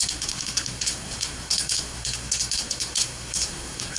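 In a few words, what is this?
calculator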